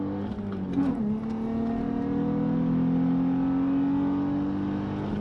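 Infiniti G35's 3.5-litre VQ35 V6 accelerating through the gears, heard from inside the cabin. The engine note drops at an upshift about a second in, then climbs steadily for about four seconds before dropping again at the next shift near the end.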